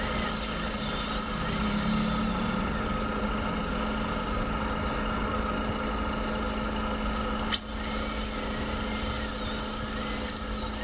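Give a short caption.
Dental drill handpiece running continuously as it cuts at an impacted third molar, a steady whine whose pitch wavers as it bears on the tooth, with a few brief clicks.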